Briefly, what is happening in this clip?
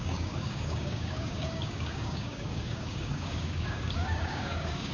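Steady splashing of water falling from a fountain into a koi pond.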